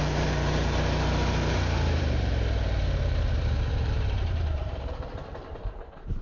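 Truck-mounted high-pressure drain jetter's engine running, then slowing with a falling pitch from about one and a half seconds in and dying away to a stop near the end: the engine being shut down.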